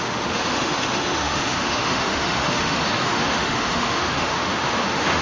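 Steady rushing background noise with no rhythm or pitch, and a single short tap about five seconds in.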